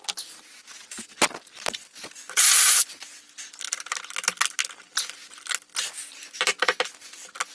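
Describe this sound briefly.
Scattered clicks, scrapes and short rasping bursts of hand work at a drywall wall as hollow-wall anchors are pushed into drilled holes and set.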